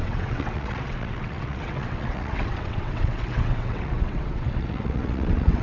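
Wind buffeting the microphone as a steady low rumble, over a constant wash of sea noise along a bay shore.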